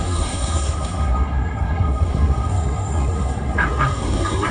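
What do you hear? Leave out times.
Low-floor tram running with a steady low rumble.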